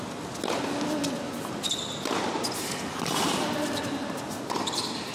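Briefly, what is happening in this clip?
Tennis rally: a ball struck back and forth by rackets.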